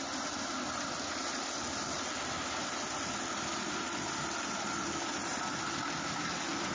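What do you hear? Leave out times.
Kubota M854K tractor's diesel engine running steadily under load while its rear-mounted flail shredder chops crop stubble, a continuous mechanical din with a hissing, rushing top.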